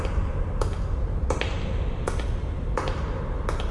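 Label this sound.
footsteps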